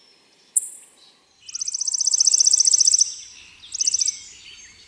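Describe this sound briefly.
Chipping sparrow singing: first a run of short, high chips.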